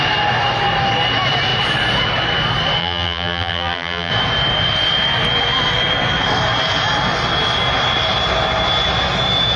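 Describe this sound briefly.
Jet engine of a jet-powered monster fire truck, spooling up.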